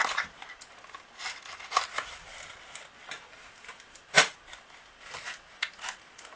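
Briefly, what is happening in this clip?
Fingers prying and scraping at the tight tuck flap of a small cardboard box.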